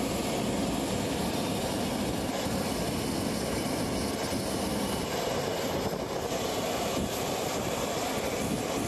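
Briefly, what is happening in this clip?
Steady jet aircraft engine noise.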